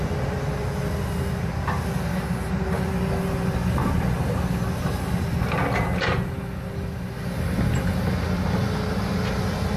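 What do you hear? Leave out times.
Two hydraulic excavators, a Kobelco and a Hitachi, digging a muddy trench: diesel engines running with a steady hum, and repeated knocks and clanks as the buckets bite, swing and dump wet soil.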